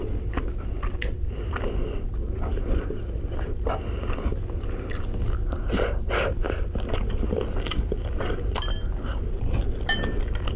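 Close-up mouth sounds of a person chewing rotisserie chicken, with many short wet clicks and smacks.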